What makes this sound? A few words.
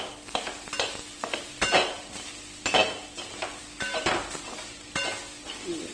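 stir-frying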